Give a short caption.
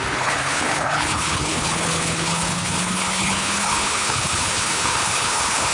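2001 Volkswagen Jetta VR6's engine pulling under hard acceleration.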